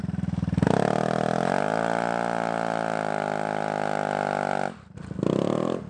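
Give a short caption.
Yamaha Zuma 125 scooter's single-cylinder four-stroke engine revved in short throttle blips.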